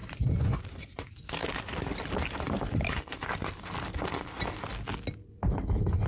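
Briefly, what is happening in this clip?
Pieces of reformed gym chalk crunching and crumbling as they are squeezed and crushed in bare hands, with a crackle of breaking chunks and falling powder.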